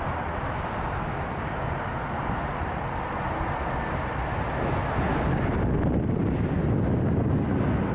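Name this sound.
jet airliner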